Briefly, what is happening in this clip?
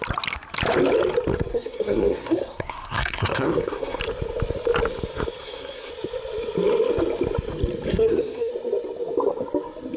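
Pool water splashing and gurgling around an action camera as it dips in and out of the water, the sound muffled while it is under the surface, with several louder splashes.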